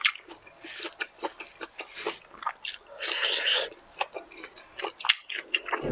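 Close-miked eating: wet chewing with many sharp lip and teeth clicks, and a longer slurp about three and a half seconds in as a piece of food is sucked off the fork. A low thump near the end.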